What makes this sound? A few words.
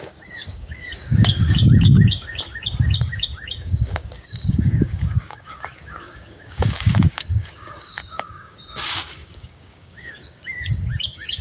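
songbird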